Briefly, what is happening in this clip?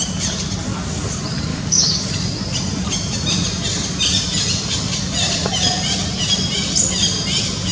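An infant macaque squealing.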